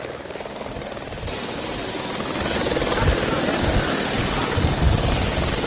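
Outdoor background noise: a low, uneven rumble that grows louder over a few seconds, with faint voices under it.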